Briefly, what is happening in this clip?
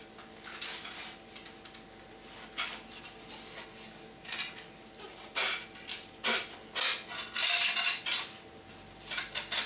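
Metal band clamps clinking and rattling as they are threaded through the holes of a carbon-fibre exhaust pipe guard.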